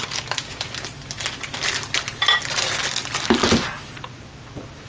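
Plastic bag crinkling and rustling as it is handled, with a sharp ringing click about two and a half seconds in and a knock about a second later.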